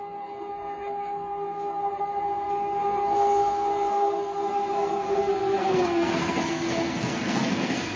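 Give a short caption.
Express passenger train, the 13258 Danapur–Anand Vihar Jansadharan Express, passing at speed.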